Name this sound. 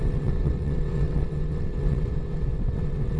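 motorcycle engine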